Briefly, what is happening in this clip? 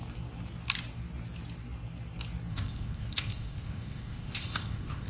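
Wood fire crackling: a log burning on glowing embers gives off scattered, irregular snaps and pops.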